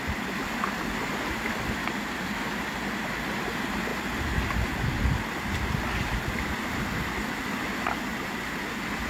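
Steady rushing of water spilling from a small concrete outlet into a shallow stream, with a few faint knocks now and then.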